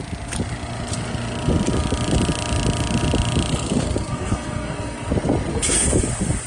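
Coin-operated air machine's compressor running with a steady hum. A sudden hiss of air starts about five and a half seconds in as the hose chuck is put on the tire valve.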